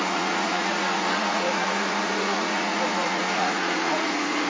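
Motorcycle engine running steadily at a constant pitch.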